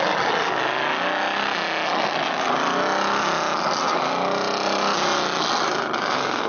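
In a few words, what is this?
car exhaust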